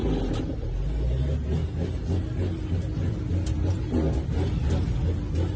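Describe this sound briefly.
Heavy truck's diesel engine running under way, heard from inside the cab as a steady low drone.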